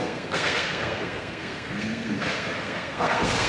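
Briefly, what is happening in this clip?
Ice hockey pucks hitting the boards or net.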